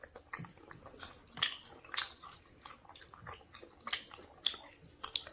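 People eating chicken wings and noodles: chewing and biting, with short sharp mouth clicks and smacks at irregular intervals.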